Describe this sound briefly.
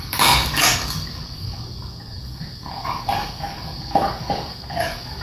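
A dog licking and nosing at a vinyl floor for leftover crumbs after a meal.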